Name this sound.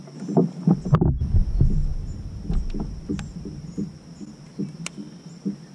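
kayak paddle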